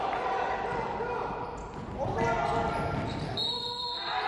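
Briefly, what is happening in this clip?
Indistinct players' voices and calls through a live basketball game in a large gym, with a basketball bouncing on the hardwood court.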